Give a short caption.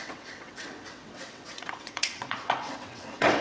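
Metal hand tools clinking and clicking as a wrench is fitted and turned on a small bolt on an ATV frame: about ten irregular sharp clicks and knocks.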